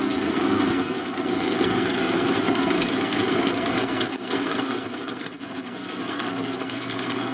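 Drill press running with a long aircraft extension (airplane) bit boring through a metal part held in a vise: a steady motor hum with cutting noise, the bit complaining a bit as it goes through.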